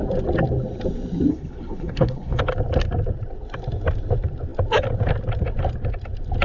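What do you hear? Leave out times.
Underwater sound through the camera's housing: scuba regulator breathing, with exhaled bubbles rumbling and gurgling in long swells, and many scattered sharp clicks.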